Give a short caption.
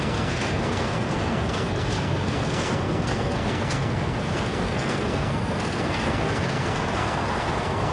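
Freight train cars rolling past close by: a steady, loud noise of steel wheels on rail with irregular clicking.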